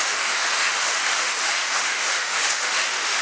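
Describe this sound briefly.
Audience applause in a church.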